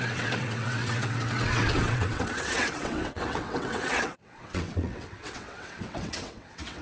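A loud, engine-like sound with repeated rising and falling whines cuts off sharply about four seconds in. After that, toy slot cars whir quietly around a plastic slot-car track, with light clicks and knocks.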